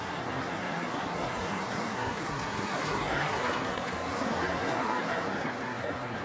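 Steady city street traffic noise, swelling a little in the middle as a vehicle passes, over a low engine hum.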